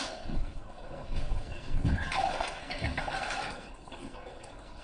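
Water running in a small bathroom, with a sharp click right at the start as a ceiling pull-cord light switch is pulled, and a few knocks during the first half; the water sound fades over the last couple of seconds.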